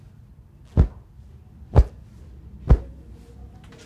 Hit Punch Golpes fuertes
Hitting lots of clothes